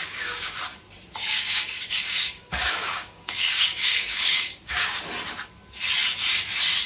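Hands rubbing flour along a wooden rolling pin: a faint, dry hiss in about six strokes, roughly one a second.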